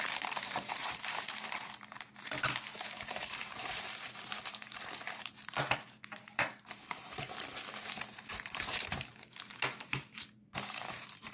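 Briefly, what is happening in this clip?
A padded plastic mailer and clear plastic coin bags crinkling and rustling as they are handled and unpacked, with a few brief taps in between.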